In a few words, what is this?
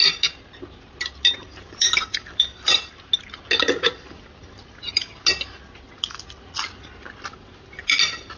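cutlery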